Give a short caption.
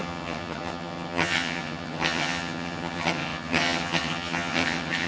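Passenger train coaches rolling past, their wheels clicking over rail joints in a steady clickety-clack over a continuous rumble.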